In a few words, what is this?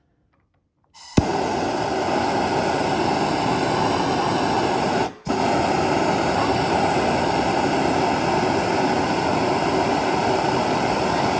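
gas torch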